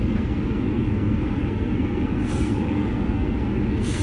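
Ford F-150 engine idling: a steady, faint low hum, with a brief faint hiss about halfway through.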